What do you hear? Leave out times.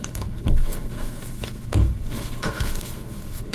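LEGO plastic plates being handled and pressed together: scattered sharp clicks, a handful over the stretch.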